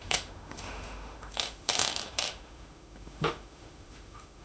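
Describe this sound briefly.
Small metal parts, T-nuts for a 3D printer's filament holder, handled by hand.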